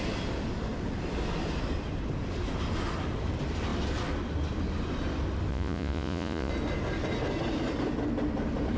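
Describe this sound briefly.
Double-stack intermodal freight train passing at close range: steel wheels clicking over the rail joints in a steady run, over a constant loud rolling noise of the well cars on the track.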